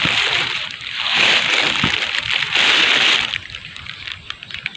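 Rustling in the vegetation, swelling in a few bursts with the loudest about three seconds in, then quieter.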